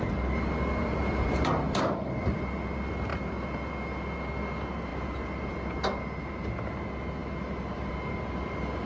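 Autocar Xpeditor garbage truck idling with a steady high whine over the engine, while trash and a cardboard box are tossed by hand into the steel carry can. There are about four sharp knocks, the loudest around one and a half seconds in and one more a few seconds later.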